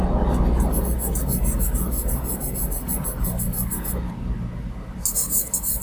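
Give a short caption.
Charcoal pencil scratching on layout paper in quick repeated shading strokes.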